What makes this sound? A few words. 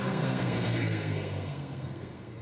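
motorcycle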